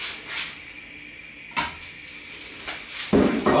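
Dishes and cookware handled on a kitchen worktop: a light click about two seconds in, then a loud knock of something set down near the end.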